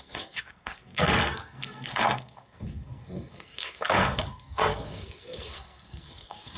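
Clear hard-plastic oil pastel case being handled and opened: several dull knocks and clicks as the case is turned over and its lid catch is worked.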